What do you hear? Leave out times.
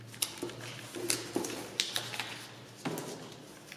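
A sheet of paper being bent and creased by hand, rustling and crinkling in short, irregular bursts, with occasional light taps.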